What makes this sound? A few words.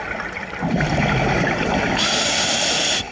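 scuba regulator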